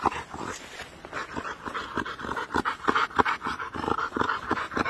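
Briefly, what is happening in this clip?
A white boxer and an American Bulldog panting hard from rough play, fast and rhythmic.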